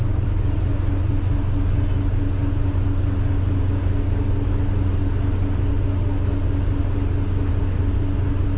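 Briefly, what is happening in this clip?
A ferry's diesel engines running steadily, a loud, even low drone with a constant hum, heard inside the wheelhouse.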